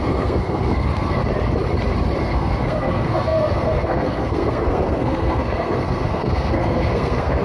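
Storm wind buffeting the microphone, a steady low rumbling with gusts.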